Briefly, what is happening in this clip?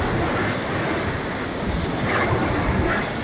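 Wind rushing over the onboard camera's microphone on an electric Opterra RC flying wing in flight, mixed with the noise of its motor and propeller.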